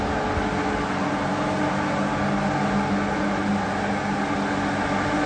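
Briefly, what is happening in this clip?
A steady machine hum made of several held tones.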